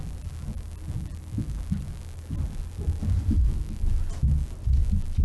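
Low, irregular thumps and rustling handling noise picked up by a pulpit microphone as a cloth face mask is pulled off and folded by hand, getting louder and more frequent in the second half.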